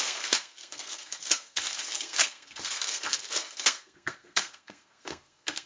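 Plastic bags of small building-brick parts crinkling and rustling as they are handled and laid out on a table, in quick irregular bursts. Toward the end come a few separate clicks and knocks as parts are set down.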